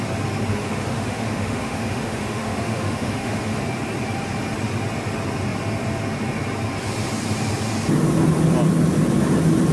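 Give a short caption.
Steady car-assembly-plant machinery noise, a hum with faint whining tones.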